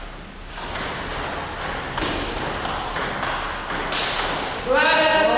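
Table tennis rally: the celluloid ball clicking off paddles and table about twice a second. About four and a half seconds in, a man gives a loud shout as the point is won, the loudest sound here.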